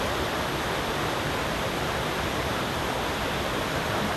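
Steady rush of a fast-flowing mountain river over rocks, an even hiss of white water with no breaks. The river is running high, which the couple put down to a floodgate opened upstream.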